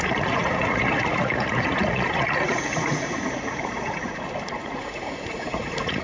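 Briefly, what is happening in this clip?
Scuba divers breathing through their regulators underwater.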